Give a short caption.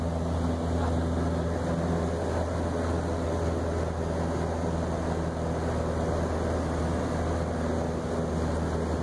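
Light single-engine airplane's piston engine and propeller running steadily in flight, heard from inside the cabin as a loud, even drone with a low hum.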